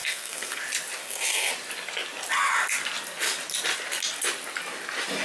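Two people eating fried rice with their hands: chewing and mouth noises, with fingers working the rice on the plates, in short irregular bursts.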